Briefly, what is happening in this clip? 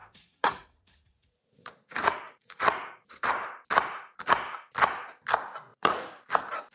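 Chef's knife slicing rolled cabbage leaves into thin strips on a wooden cutting board: crisp cuts, each ending on the board. There are a couple of cuts, a short pause.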